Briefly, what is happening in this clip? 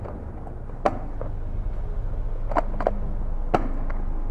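Airsoft guns firing: about six sharp, separate shots.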